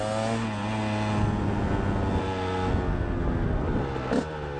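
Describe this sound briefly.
1999 Honda CR125R's 125 cc two-stroke single-cylinder engine being ridden hard, revving up and down with the throttle.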